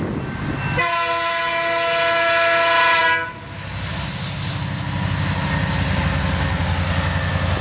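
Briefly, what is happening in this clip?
A CN freight train's diesel locomotive horn sounds several times.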